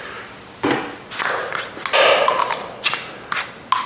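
Piston being pushed by hand through the cylinder of a Wells PDW ARP gel blaster, giving several short puffs of air from the nozzle with light plastic clicks. The puffs show that the cylinder now builds air pressure, with the piston head and nozzle refitted at the correct end.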